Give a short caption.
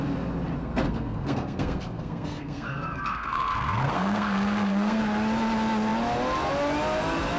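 BMW rally car's engine heard from inside the cockpit at full throttle, its pitch climbing in steps through several upshifts.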